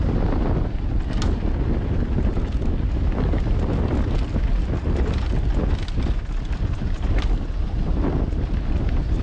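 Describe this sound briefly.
Wind buffeting a GoPro's microphone as a mountain bike rides fast over dry dirt singletrack, a steady heavy rumble with frequent rattles and knocks from the bike jolting over the rough trail.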